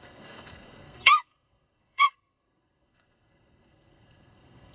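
A woman squawking twice in imitation of a bird call: two short, loud, nasal squawks about a second apart, with no bird answering.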